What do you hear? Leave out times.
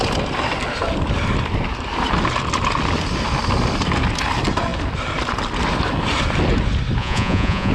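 Mountain bike running down a dirt trail, with wind buffeting the microphone over the tyre noise.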